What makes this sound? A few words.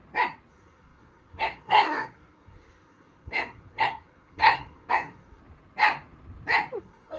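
dog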